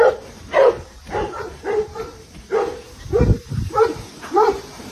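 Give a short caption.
Caged dogs barking in quick, repeated short barks.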